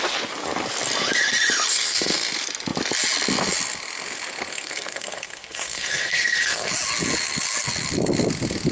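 Spinning reel being cranked, its gears and rotor whirring and clicking as line is wound in against a hooked fish, with a few louder bumps near the end.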